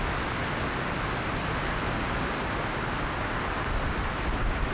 Kalenica, Góry Sowie - forest ambience, wind in high trees
Góry Sowie, Owl mountains, Eulengebirge, forest ambience, sound of the wind
(Sony PCM D50, DPA4060)
powiat dzierżoniowski, dolnośląskie, RP